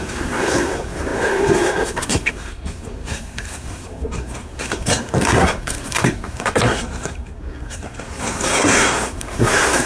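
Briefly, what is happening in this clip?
Cardboard boxes and stored items being handled and moved: several sharp knocks and clatters.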